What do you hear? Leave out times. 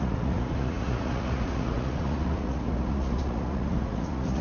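Steady low rumbling noise, with a few faint scattered ticks.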